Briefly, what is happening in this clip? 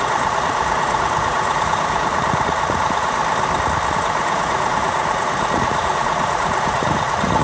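Heavy boom crane truck's diesel engine running steadily while the crane hoists a load.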